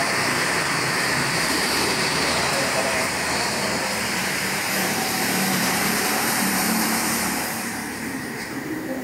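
Steady hiss of room and air noise with faint, indistinct voices in the background, thinning out near the end.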